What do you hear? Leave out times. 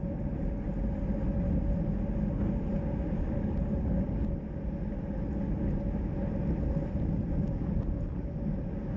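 Wind rushing over a bicycle-mounted action camera's microphone while riding at speed, mixed with tyre noise on wet asphalt, with a steady hum held underneath.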